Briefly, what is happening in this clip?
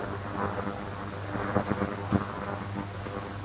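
Pan of water simmering on a gas hob for poaching eggs: a steady hiss and low hum, with a few light clicks scattered through.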